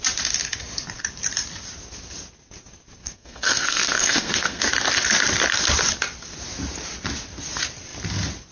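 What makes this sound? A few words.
treat packet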